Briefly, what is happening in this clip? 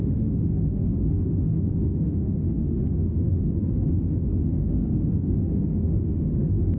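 Airbus A320 cabin noise from a window seat while the airliner taxis before take-off: a steady, loud low rumble of the running jet engines and the airframe rolling on the ground.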